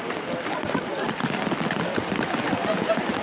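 Crowd chatter, several voices at once, with scattered sharp taps and clicks throughout.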